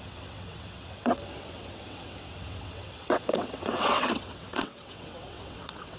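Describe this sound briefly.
Plastic clicks and knocks as the Oregon 40V PowerNow battery pack is unlatched and pulled out of the cordless chainsaw.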